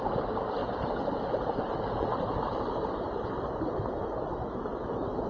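Steady rushing of a small stream's water, an even wash of sound with no break.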